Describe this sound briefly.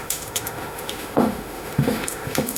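A metal spatula pressing, patting and scraping a block of fresh butter on a wooden board: irregular clusters of soft taps and clicks with wet, squishy scrapes as the butter is shaped.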